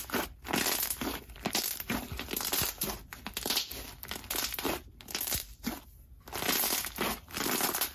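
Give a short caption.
Thick, glossy white slime being pressed and squished by hand, giving quick runs of crackling, popping clicks from the air bubbles squeezed through it, with short pauses between squishes.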